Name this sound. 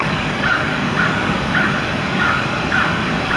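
bird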